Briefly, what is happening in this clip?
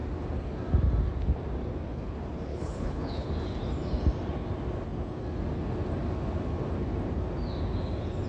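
Busy railway station platform ambience.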